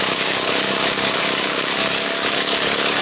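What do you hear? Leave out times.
A Forza nitro RC buggy's small glow-fuel engine, first start after about a year in storage.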